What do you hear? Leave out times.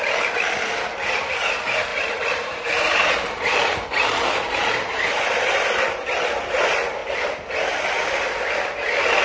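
Small 1/16-scale RC drift car driving and sliding on a smooth floor, its hard drift tyres scraping steadily, the sound swelling and easing as it turns.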